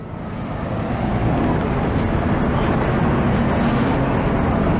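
Street traffic with a city bus and cars, a steady low rumble that fades in over the first second or so. A brief high hiss comes a little before four seconds in.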